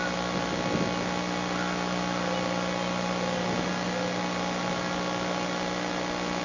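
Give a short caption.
Steady electrical mains hum on the nest camera's audio feed, with a few faint, brief chirps above it.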